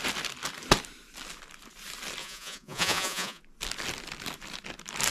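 Plastic packaging bag crinkling as it is handled, in several irregular bursts, with one sharp click about half a second in.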